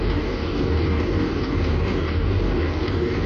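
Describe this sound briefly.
Steady low room hum with a few faint, light clicks of a toddler's plastic spoon against a bowl as he scoops and eats.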